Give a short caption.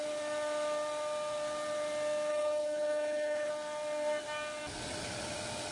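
CNC router spindle carving wood: a steady whine from the spinning cutter over a rough cutting noise.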